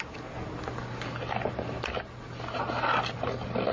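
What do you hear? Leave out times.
Scattered sharp clicks and light scraping over a steady low hum, ending in a quick cluster of louder clicks.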